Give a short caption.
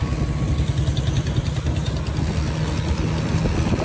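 Diesel tractor engines running at road speed alongside passing vehicles, a Mahindra tractor's among them.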